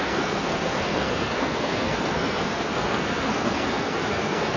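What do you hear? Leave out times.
Small waterfall pouring through a rocky gorge into a pool.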